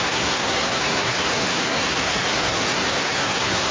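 Steady hiss of static from a blank, unrecorded stretch of videotape: an even rush of noise with no other sound in it.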